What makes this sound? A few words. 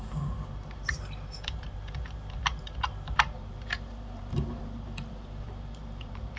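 computer keyboard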